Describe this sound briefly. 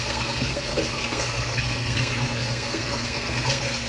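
Steady rush of running, splashing water with a low hum underneath, unchanging throughout.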